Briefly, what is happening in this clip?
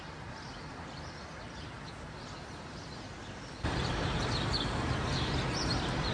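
Outdoor city ambience.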